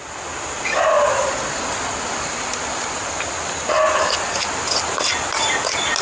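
Rural yard ambience with a steady high insect drone. A domestic fowl calls twice, about half a second in and again near the middle. In the second half comes a run of sharp clicks and taps from the metal spoon knocking against the plastic spice bowl. The sound cuts off abruptly near the end.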